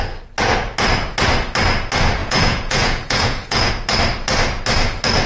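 A hammer tapping on a steel shaft in a lathe's quick-change gearbox: about sixteen even blows, roughly two and a half a second, each with a short metallic ring. The shaft is being driven along through the gearbox case.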